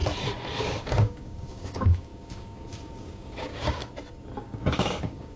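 Handling noises: rustling and a few dull knocks as a hand grips and moves a plastic kitten scale tray. The noise comes in four or five short bouts spread over the stretch.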